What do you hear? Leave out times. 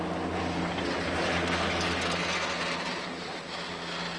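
Chairlift ride: a steady low mechanical hum.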